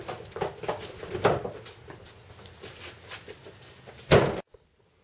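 Hurried footsteps of people running, then a door slammed shut near the end with one heavy bang, after which the sound cuts off abruptly.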